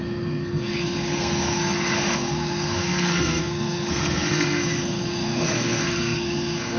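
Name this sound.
rotary tool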